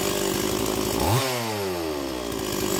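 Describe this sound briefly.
Stihl 026 Magnum 49 cc two-stroke chainsaw engine running.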